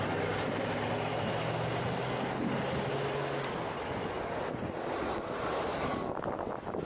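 Outdoor wind and traffic noise with a low, steady engine hum that fades out about halfway through; indistinct voices start near the end.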